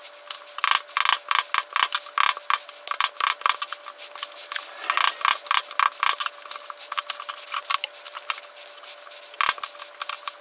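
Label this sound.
hand tool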